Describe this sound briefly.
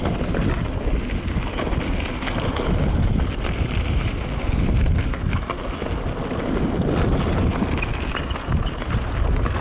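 Wind buffeting an action camera's microphone on a moving mountain bike, with the bike rattling and knocking over rough ground in many short clacks.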